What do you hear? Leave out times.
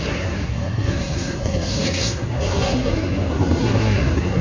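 Double-stack intermodal freight cars rolling past at track side.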